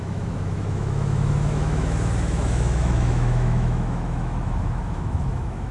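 A motor vehicle driving past, its engine's low hum swelling to a peak midway and then fading away.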